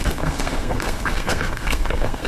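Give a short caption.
Close-miked eating of soft crepe rolls: bites and chewing, with irregular mouth clicks throughout.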